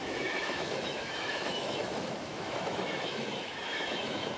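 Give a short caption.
Commuter train passing close by at speed.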